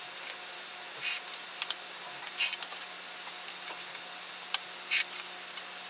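Pencil strokes drawn along a stainless steel ruler on paper: several short, faint scratchy strokes, with light clicks and taps as the metal ruler is set down and shifted across the sheet.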